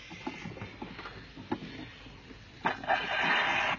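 Light clicks and knocks of hand work in a car's engine bay, then a hiss lasting about a second near the end as water is forced through the pump hose to flush out the old brake fluid.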